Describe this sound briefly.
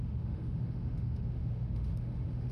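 Steady low room hum.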